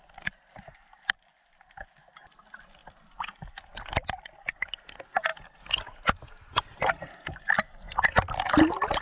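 Underwater sound through an action camera's housing while free diving over a reef: irregular clicks and crackles that grow denser from about three and a half seconds in, with bubbling gurgles near the end.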